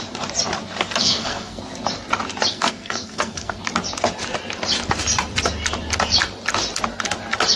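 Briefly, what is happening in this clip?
A white plastic ladle stirring thick batter with chunks of sweet potato and pumpkin in an aluminium bowl, clicking and clacking against the metal in quick, irregular knocks.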